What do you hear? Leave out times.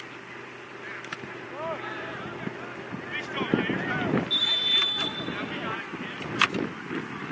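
Shouting voices of players and coaches across a soccer field, heard from a distance.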